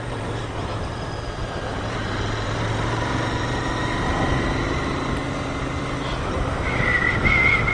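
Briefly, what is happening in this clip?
Motorcycle engine running steadily at cruising speed, heard from on the bike with wind noise.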